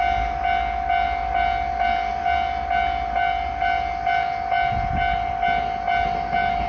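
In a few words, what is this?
railroad crossing bell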